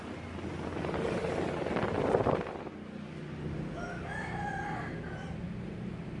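A rushing noise swells to its loudest about two seconds in and stops abruptly. About four seconds in comes a drawn-out animal call, wavering in pitch and lasting about a second and a half, of the kind a rooster's crow makes.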